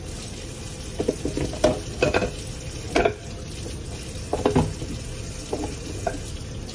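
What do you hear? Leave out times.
Kitchen tap running steadily into a sink while dishes and metal pots are washed by hand.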